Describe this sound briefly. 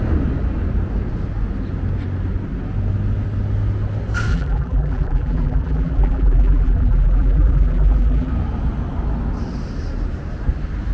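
Street traffic at a town intersection.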